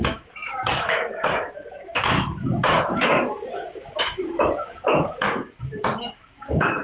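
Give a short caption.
Cleaver chopping through a large black bass on a chopping block.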